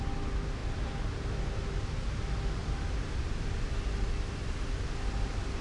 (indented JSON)
{
  "title": "Plänterwald, Berlin, Germany - wind, turning wheel",
  "date": "2015-09-06 17:13:00",
  "description": "Sonopoetic paths Berlin",
  "latitude": "52.49",
  "longitude": "13.49",
  "altitude": "33",
  "timezone": "Europe/Berlin"
}